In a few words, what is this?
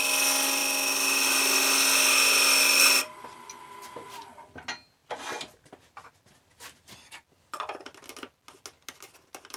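wood lathe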